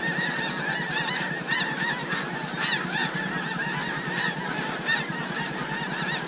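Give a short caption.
A large flock of snow geese calling overhead: a dense, continuous chatter of short, high-pitched honks and yelps.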